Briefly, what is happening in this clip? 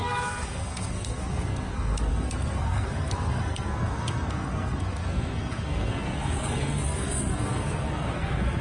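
Busy city street traffic: cars and trucks driving past with a steady low rumble. A short car horn toot sounds late on.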